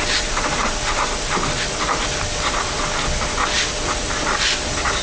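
A pen writing by hand on paper: faint, irregular scratching strokes.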